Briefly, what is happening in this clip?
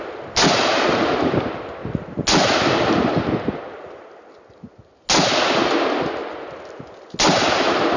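AR-15 rifle fired in single, semi-automatic shots.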